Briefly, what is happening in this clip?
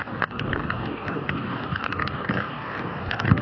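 Riding noise from a Sur-Ron electric dirt bike on a rain-soaked road: a steady rush of wind and tyre spray, dotted with many sharp raindrop ticks hitting the camera.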